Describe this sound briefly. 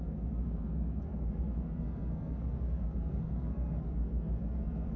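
Truck engine and tyre road noise heard from inside the cab while cruising at a steady speed on a paved highway: a steady low rumble that holds level throughout.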